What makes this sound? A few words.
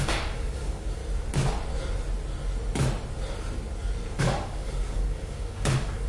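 body thud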